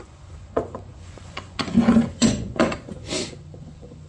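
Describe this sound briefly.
ACDelco steel oil filter can being cut open in a clamp-style oil filter cutter.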